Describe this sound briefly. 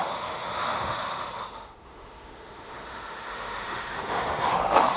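Radio-controlled off-road car driving laps on a dirt track.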